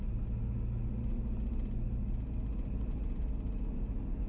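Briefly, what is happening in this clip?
A 5.3 L LS V8 with headers, swapped into a 1975 GMC K15 pickup, running at driving speed, heard from inside the cab as a steady low rumble with road noise.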